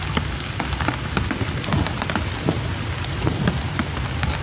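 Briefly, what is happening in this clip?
Water drops tapping irregularly on a clear plastic umbrella, scattered sharp ticks over a faint steady hiss of light rain.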